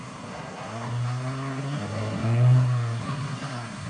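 A low droning hum that grows louder about a second in, swells a little before the three-second mark and then eases back.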